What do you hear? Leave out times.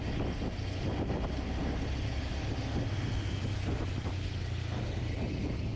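Steady, loud wind rumble on the microphone and road noise while riding a small motorcycle along a city street.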